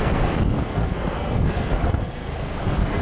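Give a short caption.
Helicopter rotor wash and engine noise heard from a rescuer dangling on the hoist cable below the aircraft: a loud, steady rush of wind buffeting the microphone over a low rumble.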